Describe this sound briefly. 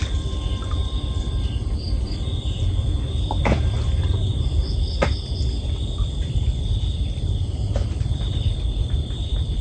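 Night insects trilling steadily at a high pitch.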